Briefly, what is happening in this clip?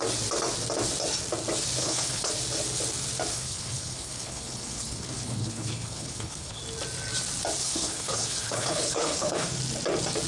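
Vegetables and rice stir-frying in a wok: a steady sizzle, with spells of a metal utensil scraping and clacking against the pan. Between the spells are quieter stretches of plain sizzling.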